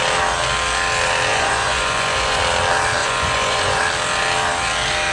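Andis corded electric dog clippers running with a steady buzzing hum while trimming a Brussels Griffon's leg hair.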